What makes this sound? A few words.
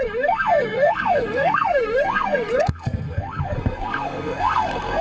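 siren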